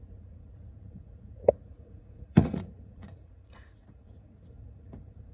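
Knocks on a window pane: a sharp tap, then about a second later a louder thump and a few lighter taps, as a cat paws at the glass toward a bird outside. Faint short high chirps come about once a second throughout.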